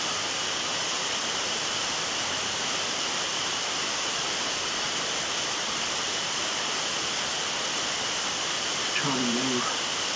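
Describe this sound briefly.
Steady hiss of quiet outdoor ambience with faint, unchanging high-pitched bands and no distinct events.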